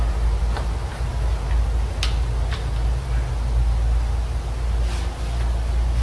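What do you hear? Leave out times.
A few faint, scattered metallic clicks of a box-end wrench and screwdriver on a rocker arm's lock nut and adjusting screw, as loose intake valve lash is tightened, over a steady low hum.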